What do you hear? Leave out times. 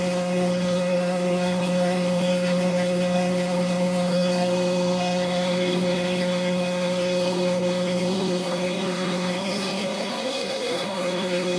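Steady electrical hum on a few fixed pitches.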